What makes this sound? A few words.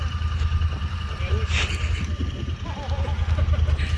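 UTV engine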